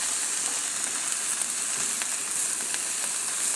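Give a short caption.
Cabbage, carrot and green pepper stir-frying in a hot pan: a steady sizzle.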